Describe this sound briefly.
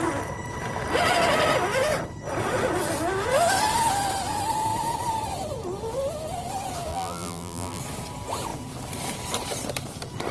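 Electric motor and gears of a scale RC crawler truck with a Defender 90 body whining as it climbs over a rock.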